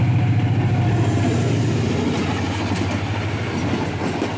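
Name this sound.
passing train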